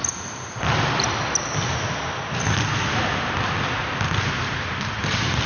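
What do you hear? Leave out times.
Basketball being dribbled and bounced on a hardwood gym court, with sneakers squeaking on the floor in short, high-pitched squeals.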